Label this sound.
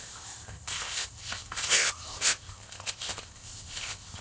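rustling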